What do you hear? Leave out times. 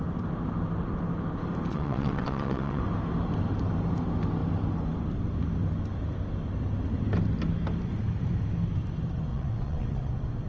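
Diesel engine of a loaded Kenworth tri-drive logging truck running as the truck moves slowly.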